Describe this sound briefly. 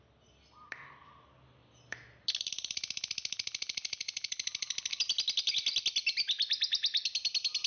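Lovebird singing its long 'ngekek': a very fast, high chattering trill.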